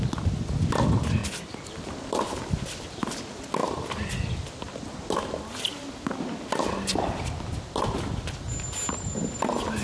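Tennis rally: a tennis ball struck by rackets and bouncing on the court, sharp pops roughly every second and a half, with footsteps and shoe scuffs in between.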